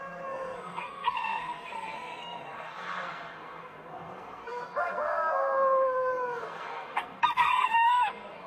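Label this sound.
rooster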